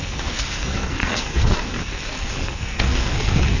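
Mountain bike riding over a leaf-covered dirt trail: tyres rolling over leaves and ground, with scattered knocks and rattles from the bike over bumps and wind rumble on the microphone. A sharp knock comes about one and a half seconds in, and the ride grows rougher and louder near the end.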